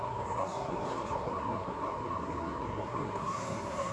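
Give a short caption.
An SMRT C751B metro train running, heard from inside the carriage.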